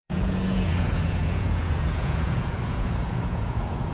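Steady road noise from a car travelling at highway speed, loud and deep, cutting in abruptly a fraction of a second in.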